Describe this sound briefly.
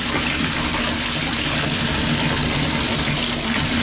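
Bathtub faucet running steadily, its stream pouring into a tub full of bubble-bath foam.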